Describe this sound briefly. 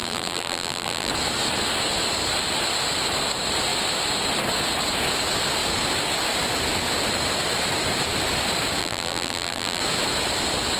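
Steady rush of airflow and propeller noise on board an FPV Raptor RC plane in flight, heard through its onboard camera's microphone.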